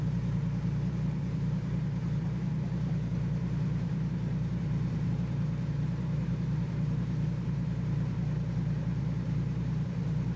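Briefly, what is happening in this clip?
The engine of a restored WWII M1A1 Ward LaFrance wrecker truck idling steadily, with an even low hum that does not change.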